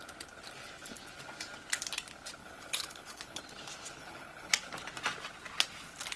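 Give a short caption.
Adhesive stencil film being peeled away from its backing sheet by hand while weeding cut letters: irregular sticky crackles and small clicks.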